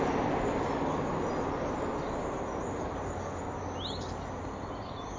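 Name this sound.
car, bird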